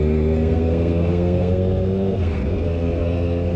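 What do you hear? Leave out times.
Motorcycle engine pulling away under load, its note climbing gently.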